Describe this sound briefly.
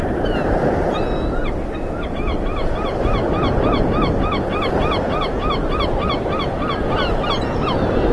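Birds calling over the steady rush of surf.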